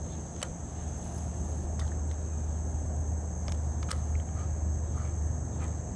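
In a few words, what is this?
insects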